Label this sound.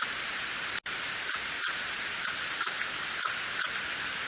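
bat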